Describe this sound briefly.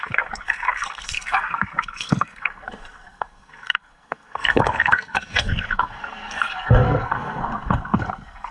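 Muffled underwater sloshing and bubbling as a hand fans sand on a riverbed, heard through a submerged camera, with irregular surges and two stronger low swells.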